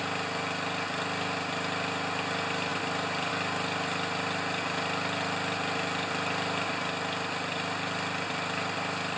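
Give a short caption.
Powermore lawn mower engine running steadily at speed.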